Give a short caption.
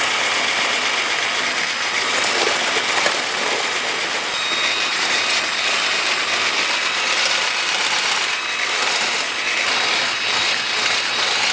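Hand-held electric whisk running steadily, its wire whisk whirring against a ceramic bowl as oil is beaten into egg yolk to emulsify a mayonnaise.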